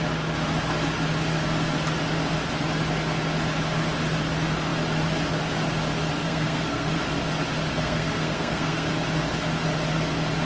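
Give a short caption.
Steady mechanical hum with one low droning tone, like a small fan motor running.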